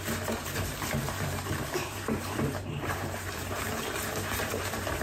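A spoon stirring stiff cookie dough in a mixing bowl: irregular small scrapes and knocks, over a low steady hum.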